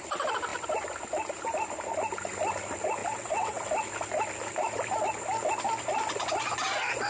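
White-breasted waterhen (ruak-ruak) calling, a steady series of short rising croaks at about three a second. A sharp click under half a second in and a brief rustle near the end.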